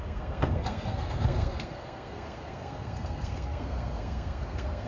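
A few sharp clicks as an SUV's rear liftgate is unlatched and lifted open, over a steady low rumble of outdoor background noise.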